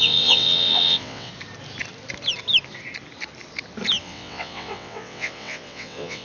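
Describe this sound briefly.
A rooster pecking rice grains from a bare hand: quick, irregular beak taps and clicks, with low clucks now and then.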